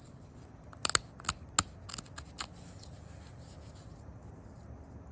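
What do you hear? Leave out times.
Antler pressure flaker working the edge of a rhyolite point held in a leather pad.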